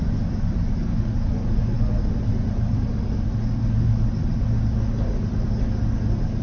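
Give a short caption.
Steady low background rumble with no distinct event in it; the playing gorillas make no sound that stands out.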